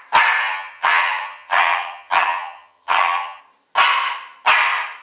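A Coton de Tuléar barking seven times in a steady series, about one bark every two-thirds of a second, counting out an answer in a trained counting trick.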